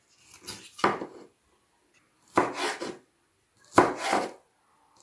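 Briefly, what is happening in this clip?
A kitchen knife cutting through an apricot onto a wooden cutting board.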